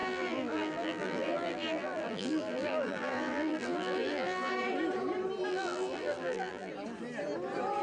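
Many voices talking over one another at once, a crowd's chatter with no single voice standing out.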